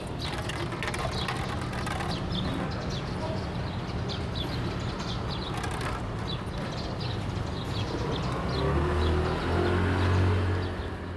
赤崁村, Baisha Township - Small village
In the square, in front of the temple, Faced with the village market
Zoom H2n MS+XY
22 October 2014, 11:37